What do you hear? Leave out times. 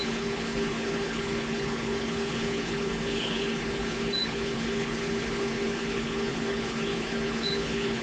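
Multifunction colour photocopier's touchscreen giving short, high beeps, about seven in all, two of them close together, as its menu keys are tapped.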